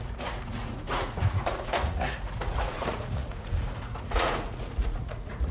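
Handling noise as a plastic Nerf Mega Centurion blaster is pushed into a fabric blaster sleeve: scattered rustles, scrapes and light knocks, the loudest about four and a half seconds in.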